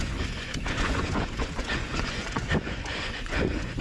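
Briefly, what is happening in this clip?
Mountain bike ridden fast down a rough dirt trail, recorded on the bike or rider: a constant rattle and clatter of the bike over roots and bumps, with tyres on dirt and wind rumbling on the microphone.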